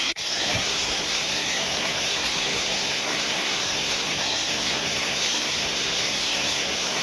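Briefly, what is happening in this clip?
Heavy rain pouring down in a steady, dense hiss.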